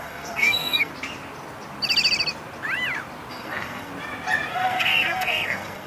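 Caged songbird singing short whistled phrases with pauses between them, ending in a longer phrase near the end.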